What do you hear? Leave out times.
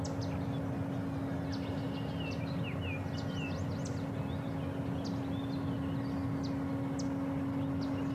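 Many short, high bird chirps and twitters, often falling in pitch, scattered throughout over a steady low rumble with a constant droning hum.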